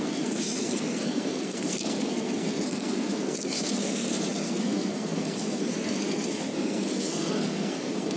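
Steady low background rumble, with a few brief hissing rustles.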